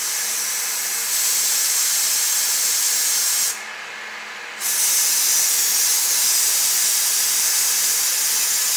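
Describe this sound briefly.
TOS FN20 milling machine dry-milling aluminium under CNC.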